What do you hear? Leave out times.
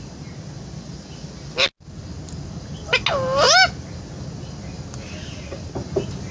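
Young Alexandrine parakeet squawking.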